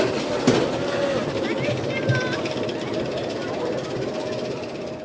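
Mack Rides spinning coaster car running on its steel track: a dense, steady rattle with a thin steady whine beneath it, and one sharp knock about half a second in.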